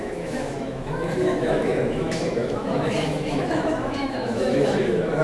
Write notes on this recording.
opening crowd at loft based gallery shugoarts - here at an exhibition of artist Jun Yang, international city scapes - social ambiences and topographic field recordings